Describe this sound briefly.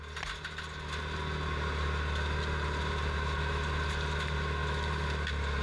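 Skid steer loader's engine running steadily, heard from inside the cab, with the rattle and clicks of the machine.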